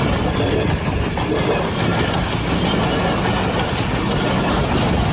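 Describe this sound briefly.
Passenger express train passing through a station, its wheels clattering over the rail joints in a steady run of clicks.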